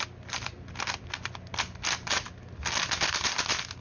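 YJ Guanlong 3x3 speed cube being turned by hand, its plastic layers clicking with each turn. The turns come a few at a time at first, then fast and continuous from about three seconds in.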